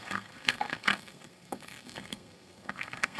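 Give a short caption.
Small cardboard box being opened and unpacked by hand.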